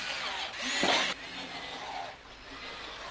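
Electric drill-driver motor whirring, speeding up and slowing in pulses of the trigger, with a sharp loud burst about half a second in.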